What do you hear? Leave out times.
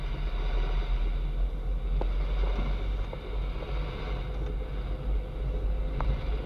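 Car in motion heard from inside the cabin: a steady low engine and road rumble.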